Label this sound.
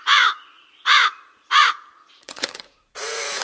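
bird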